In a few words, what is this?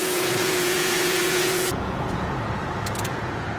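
vehicle interior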